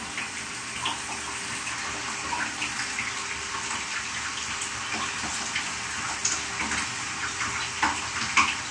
Soundscapes > Indoors
Shower Sounds
Sounds of a shower. Recorded on 22nd August 2025 using the Recorder app on a Google Pixel 9a phone. I want to share them with you here.